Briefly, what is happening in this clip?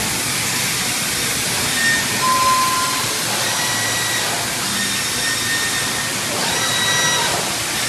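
Steady hiss and wash of high-pressure coolant spraying inside a DMG DMU85 five-axis machining center during coolant-through deep-hole drilling.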